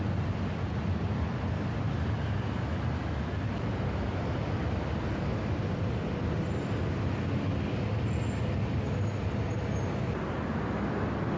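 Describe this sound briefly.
Heavy multi-lane city road traffic: a steady wash of car, bus and motorcycle engines and tyre noise.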